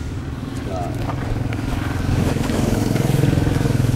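A vehicle engine humming steadily, growing louder toward the last second and then easing off, as if passing by.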